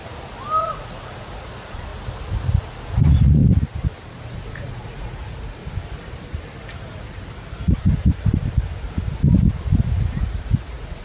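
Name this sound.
bird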